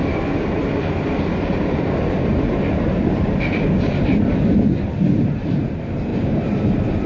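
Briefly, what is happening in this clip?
Steady, loud rumble and rattle inside a moving vehicle, heard in three stretches split by two brief cuts to silence.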